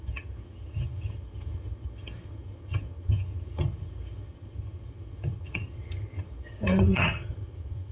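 Light knocks and soft rubbing as hands and a wooden rolling pin handle rolled chapati dough on a granite countertop, a few separate taps a second or so apart. Near the end a short voice sound is the loudest thing.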